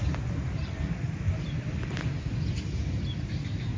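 Outdoor ambience: a steady low rumble with faint, short bird chirps and a steady high insect drone over it. A single sharp click comes a little past halfway.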